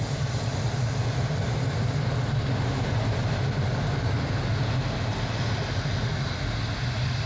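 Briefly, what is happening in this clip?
Electric-locomotive-hauled passenger train approaching and passing at speed.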